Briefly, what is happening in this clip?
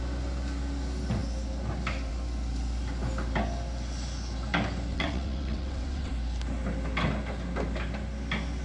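Hitachi ZX110MF excavator's diesel engine running steadily.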